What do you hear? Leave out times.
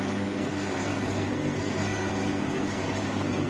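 Gulkand mixing machine running steadily, its blades churning a trough of thick rose-petal paste: a loud, even machine hum with mechanical noise.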